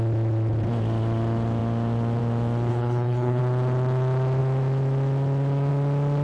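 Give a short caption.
Car engine heard from inside the moving car, running under load with a steady pitched note.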